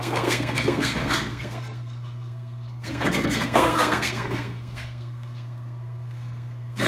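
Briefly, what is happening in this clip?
Small dogs, one a Bichon Frise, panting in three bursts.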